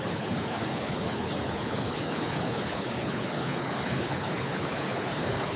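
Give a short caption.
Flash-flooded river, fast muddy floodwater rushing past in a loud, steady noise.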